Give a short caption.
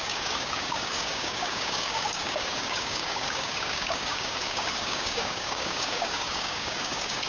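Heavy rain falling steadily on a camping tent roof: an even hiss with many distinct drop taps scattered through it.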